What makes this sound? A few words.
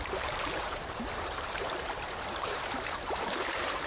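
water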